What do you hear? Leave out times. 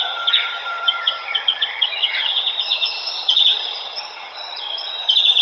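Forest birds singing and calling: many quick chirps and trills.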